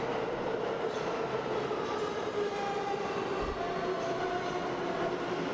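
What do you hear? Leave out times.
Kawasaki R211A subway train pulling into a station, its traction motors whining in several tones that fall slowly in pitch as it slows, over the steady rumble of wheels on the rails.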